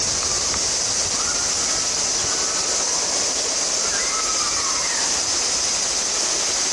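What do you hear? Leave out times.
Steady, high-pitched insect chorus, with a few short chirps over it.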